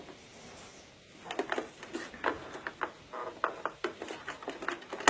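Light, irregular plastic clicking from a See 'n Say talking toy as its centre pointer is turned by hand and its pull lever is worked, about three to five clicks a second after a quiet first second and a half.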